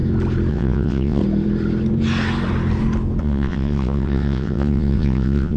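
Yamaha WaveRunner jet ski engine idling steadily, with a short rush of noise about two seconds in.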